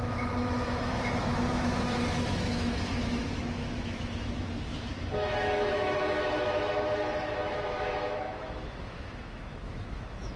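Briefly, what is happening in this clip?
CSX freight train passing close by: the locomotive's air horn sounds, trailing off early.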